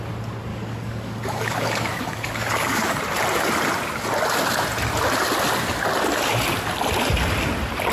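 Shallow lake water sloshing and splashing around legs in waders, in swells about once a second as someone wades beside a floatplane's floats, with a low thump near the end.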